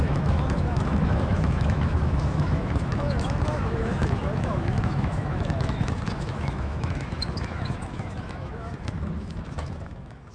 Erchong Floodway, New Taipei City - Play basketball
kids, basketball, Traffic Noise, Rode NT4+Zoom H4n
New Taipei City, Taiwan, 12 February 2012